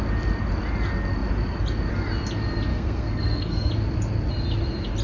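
Outdoor background: a steady low rumble with faint, high bird chirps now and then.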